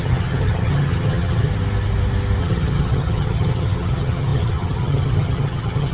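A steady low mechanical rumble with a faint, even hum above it, unchanging throughout, with no distinct clicks or knocks.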